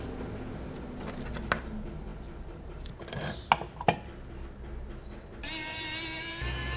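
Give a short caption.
Hand screwdriver working the screws of a diecast Scania 143H model truck's cab, with scattered sharp clicks and taps of small metal and plastic parts being handled and set down on the workbench, and stretches of scraping.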